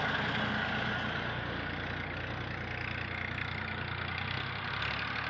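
Massey Ferguson 1035 DI tractor's three-cylinder diesel engine running steadily as it pulls a tine cultivator through dry soil, growing a little quieter as the tractor draws away.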